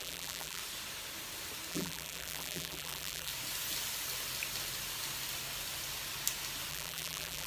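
Mala skewers sizzling on a grill pan: a steady hiss, with a soft knock about two seconds in and a sharp click near the end.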